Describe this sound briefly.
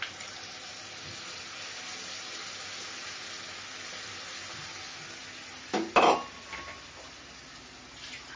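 Masala eggplant curry sizzling in a kadai after tamarind water has been poured into the hot oil: a steady hiss.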